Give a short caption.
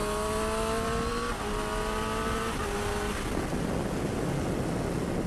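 Honda CB1000R's inline-four engine accelerating hard, rising in pitch.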